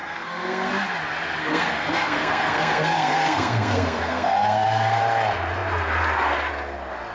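Rally car engine revving hard as the car passes close at speed, loudest around the middle, then fading as it pulls away into a bend.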